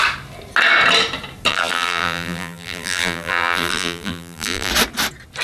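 Plastic fuse-holder covers and metal parts being handled and pried apart: irregular rubbing and scraping clatter, with a sharp click about four and a half seconds in.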